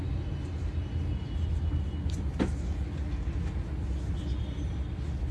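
Steady low background rumble, with one brief faint sound with a short falling pitch about two and a half seconds in.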